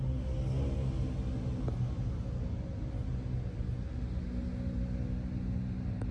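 A motor engine running steadily, a low drone with a rumble beneath it.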